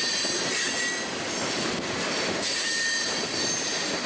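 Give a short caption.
Freight train cars rolling past: a steady loud din of steel wheels on the rails, with short high-pitched wheel squeals coming and going throughout.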